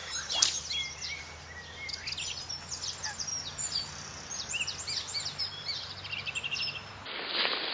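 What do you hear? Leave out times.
Birds calling and singing around a lake, short calls and quick repeated call series throughout.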